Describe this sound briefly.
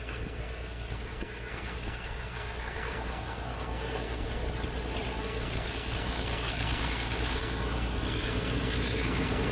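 YDM-4 metre-gauge diesel locomotive with an ALCO engine approaching under power, its engine sound growing steadily louder.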